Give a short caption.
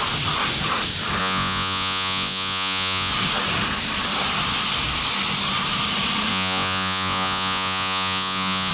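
Compressed-air paint spray gun hissing steadily as it sprays paint onto a truck's side panel.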